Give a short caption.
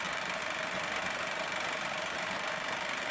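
Film projector running: a steady, fast mechanical rattle with a constant hum.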